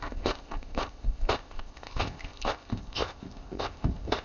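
Crunching bites and chewing of battered sea anemone, close to the microphone, with a sharp crunch about every half second.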